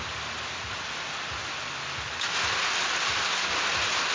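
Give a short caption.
Heavy rain falling steadily in a thunderstorm.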